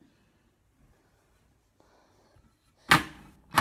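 Two loud, sudden knocks about 0.7 s apart near the end, after a mostly quiet stretch.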